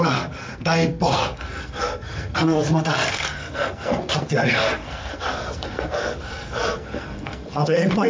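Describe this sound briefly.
A man breathing hard in heavy gasps after a wrestling match, broken by a few short voiced groans or words.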